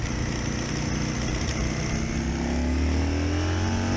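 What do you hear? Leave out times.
Britten V1000's 999 cc 60-degree V-twin at racing speed, revving up through the gears and dropping back several times, its pitch rising and falling, with wind rushing past.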